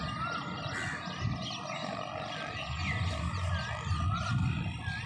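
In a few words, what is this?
birds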